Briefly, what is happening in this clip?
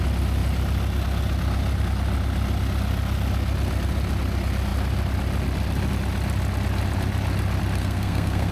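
Piston engine and propeller of a small single-engine light aircraft running steadily as it taxis, a loud, low, even drone.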